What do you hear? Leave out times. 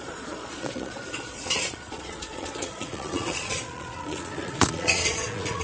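A spoon scraping and clinking against a metal pot as cooked mint rice is stirred and fluffed, with a few sharp knocks.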